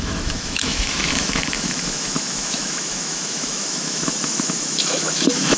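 Abu Garcia Black Max 3 baitcasting reel being cranked as a lure is retrieved: a soft whirring, with grass rustling and a few sharp clicks and knocks, the loudest about five and a half seconds in.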